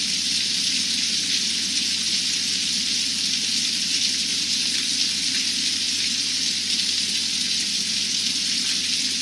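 Hard rain falling steadily on open water, a loud, even downpour that does not let up.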